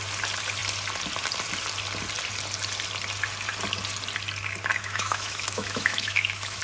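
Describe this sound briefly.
Long green peppers frying in hot oil in a nonstick pan: a steady crackling sizzle with many small pops, as wooden spoons turn them in the pan.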